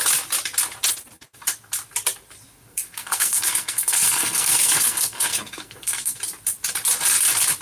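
Someone rummaging through things on a storage shelf, making a rapid crackly rustling with many small clicks as packaging is handled. The sound comes in two spells, with a lull between about a half and two and a half seconds in.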